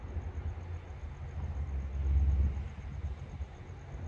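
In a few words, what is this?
freight train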